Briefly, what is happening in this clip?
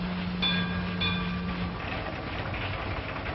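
A ship's steam whistle sounding long, low blasts.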